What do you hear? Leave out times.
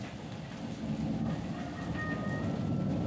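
Rolling thunder rumbling over steady rain.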